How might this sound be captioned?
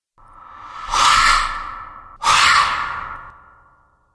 Sound effects > Other
Ghostly Swoosh
A spooky noise I made to accentuate the movement of a monster in a video many years ago.